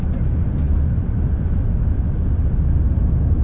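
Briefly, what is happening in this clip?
Steady low rumble inside a small jet's cockpit as it rolls along the runway after touchdown: engine, airflow and wheel noise, with a few faint ticks.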